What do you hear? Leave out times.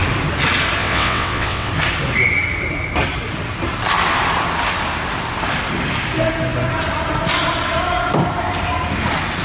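Ice hockey play: skates scraping on the ice and sticks and puck clacking.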